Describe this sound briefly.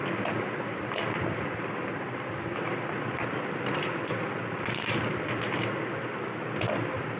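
Small plastic paint jars and paintbrushes being set down and moved about on a tabletop.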